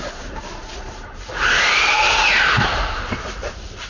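A paintbrush rubbing liquid-applied waterproofing membrane (Laticrete Hydro Ban XP) onto a shower wall: one scrubbing stroke with a slight squeak, lasting about a second, starting about one and a half seconds in. Soft knocks follow.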